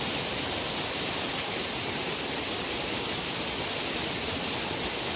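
Mountain stream rushing over rocks and a small cascade into a pool: a steady, even rush of water.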